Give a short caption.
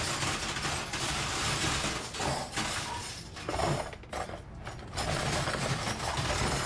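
Stainless steel cutlery (forks, spoons and knives) clinking and clattering without a break as it is sorted by hand from a pile on a steel counter and dropped into a cutlery rack. A steady low hum runs underneath.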